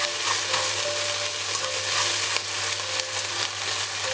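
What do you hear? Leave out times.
Thin slices of beef sizzling in hot oil in a wok, stirred with chopsticks.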